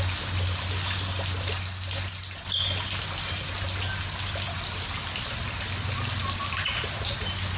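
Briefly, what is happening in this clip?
Forest ambience.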